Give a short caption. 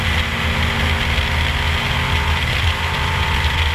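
Ford Capri race car's engine running hard at steady revs on track.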